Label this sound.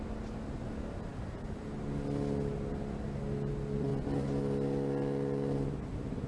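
airplane engine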